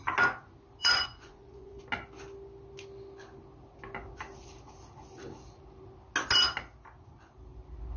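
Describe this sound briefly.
Scattered clicks and knocks of small objects being handled and set down on a countertop and tray, a dozen or so spread out.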